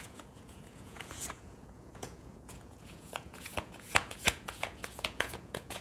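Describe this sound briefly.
Tarot cards being handled and laid out on a table: a long run of irregular sharp card snaps and light taps, some coming in quick clusters.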